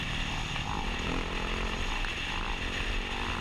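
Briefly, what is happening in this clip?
Motocross dirt bike engine revving up and down again and again, with a few short dips in level between runs.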